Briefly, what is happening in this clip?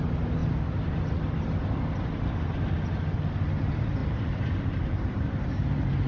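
Amtrak passenger train pulling away, its cars rumbling steadily on the rails.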